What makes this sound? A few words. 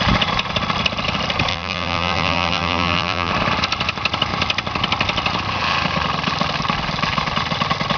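paramotor engine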